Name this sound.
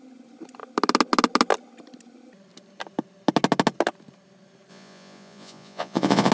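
zipper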